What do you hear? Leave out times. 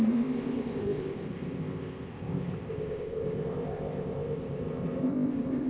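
Renault Clio 182 Cup's 2.0-litre four-cylinder engine heard from inside the cabin, revving up through the gears on track. Its pitch climbs, breaks at each gear change and falls back when the driver lifts, several times over.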